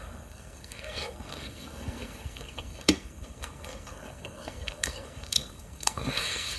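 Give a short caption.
Close-up eating sounds: biting, chewing and crunching of fried devilled fish and noodles.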